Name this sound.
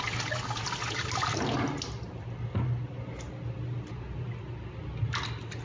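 water tap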